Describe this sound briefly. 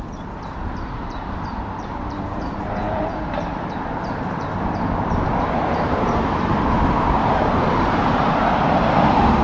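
Cars passing on a street.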